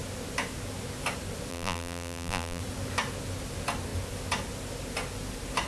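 Steady, even ticking, about three ticks every two seconds, over a low steady hum.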